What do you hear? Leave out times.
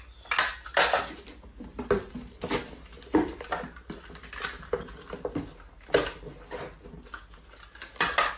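Packing tape being pulled off a handheld tape dispenser and cardboard boxes being handled.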